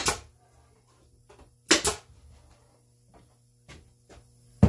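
Pneumatic nail gun firing nails into a wooden seat box: two sharp shots about two seconds apart, then a single sharp knock near the end.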